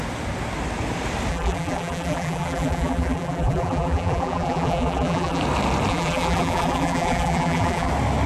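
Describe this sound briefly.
A tram running on its track.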